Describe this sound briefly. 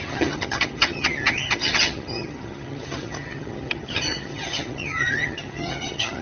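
Rose-ringed parakeets giving short chirps and squawks that rise or fall in pitch.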